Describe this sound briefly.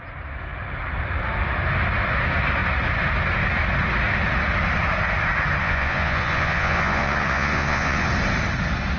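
Airbus A380 jet engines rumbling as the airliner rolls along the runway, growing steadily louder.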